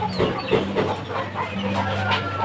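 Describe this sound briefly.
Chickens clucking in the background over a low steady hum, with a few short clicks.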